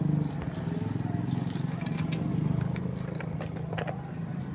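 A scatter of sharp clicks, snaps and rustles of movement through leaves and dry litter, over a louder low steady motor hum.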